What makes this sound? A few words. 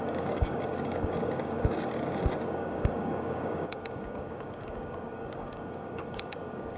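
ambience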